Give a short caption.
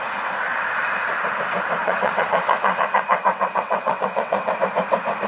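Mainline dining train passing, top-and-tailed by BR Standard 4 steam locomotive 76084 and Class 20 diesel 20227.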